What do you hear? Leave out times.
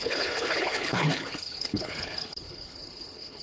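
Steady high-pitched insect chorus.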